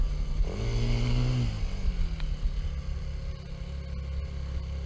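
Big Boy Roamer 180cc quad bike engine running at low revs. It revs up just over half a second in, holds for about a second, then drops back to a steady low run.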